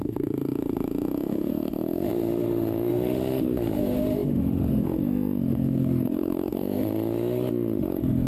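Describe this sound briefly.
125 cc dirt bike engine running as it is ridden over a rough, stony trail, heard from a helmet-mounted camera.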